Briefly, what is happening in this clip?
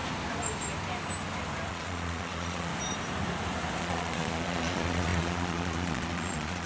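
Road traffic.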